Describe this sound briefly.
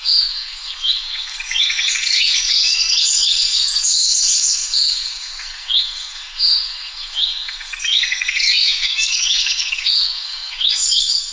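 Birdsong: several small birds chirping and trilling in a dense, overlapping chorus of short high calls that swells and thins in waves.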